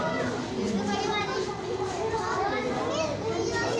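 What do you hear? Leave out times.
Several children talking and calling out over one another, high-pitched and overlapping, with no single voice clear.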